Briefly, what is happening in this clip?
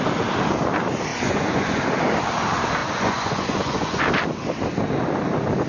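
Cars driving past on a busy road, a steady rush of tyre and engine noise, with wind buffeting the microphone.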